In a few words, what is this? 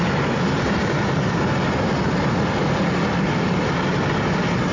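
machine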